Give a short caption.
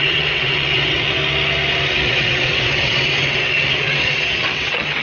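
Tata tipper truck's diesel engine running as the truck drives over rough field ground.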